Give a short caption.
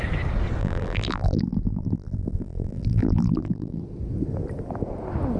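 Water sloshing and gurgling over a camera held at the surface of a cold river pool. It dips under repeatedly, so the sound turns muffled and bubbly, with several splashes.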